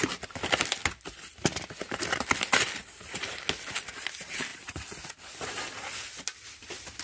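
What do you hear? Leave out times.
Box cutter slicing through packing tape and cardboard as boxes are opened, with flaps rustling and tearing in irregular bursts.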